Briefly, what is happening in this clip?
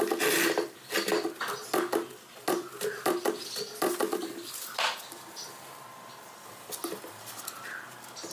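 Hands working a cardboard lid on a plastic bucket.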